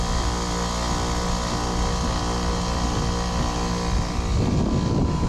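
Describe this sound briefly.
2002 Goodman CPLJ 5-ton heat pump outdoor unit running, a steady compressor and fan hum with several fixed tones.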